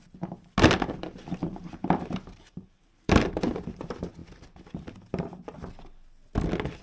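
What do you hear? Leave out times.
Hands handling scrap power plugs and loose brass plug pins: a string of knocks, clicks and rattles.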